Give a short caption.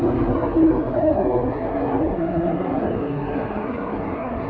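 City bus running, with a steady whine from the engine and drivetrain over road noise.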